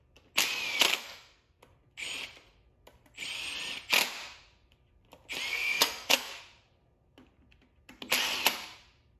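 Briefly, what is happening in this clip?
Cordless drill/driver running the cam tray bolts down into a 2.0T TFSI cylinder head one at a time.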